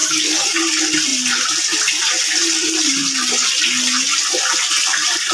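Water running from a wall tap into a plastic bucket: a steady splashing hiss.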